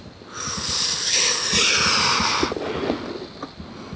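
A person blowing out a long breath, lasting a little over two seconds.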